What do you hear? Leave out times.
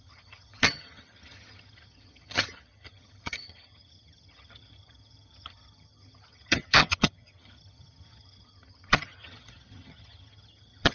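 Machete blade chopping through branches and brush.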